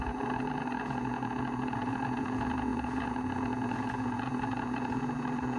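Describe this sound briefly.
Small electric fan motor of a handheld food smoking gun running steadily, pushing smoke through its hose into a glass cloche.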